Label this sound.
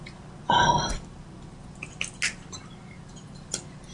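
hand taps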